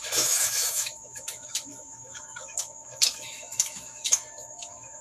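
Eating sounds: a short rustle in the first second, then scattered soft clicks of chewing and handling food.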